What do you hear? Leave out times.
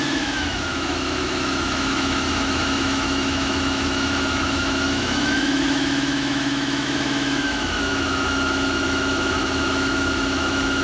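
Cizeta V16T's 6.0-litre V16 engine idling.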